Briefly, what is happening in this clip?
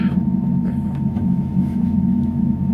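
Room tone: a steady low hum with a faint thin high tone held throughout, and a few soft brief rustles or clicks.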